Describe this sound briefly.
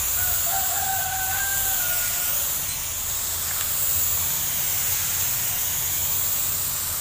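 Gravity-feed compressed-air spray gun hissing steadily as it sprays finish across a tabletop, its tone shifting as the gun sweeps back and forth.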